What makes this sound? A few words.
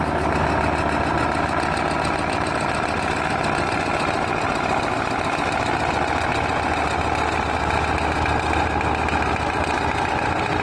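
ship engine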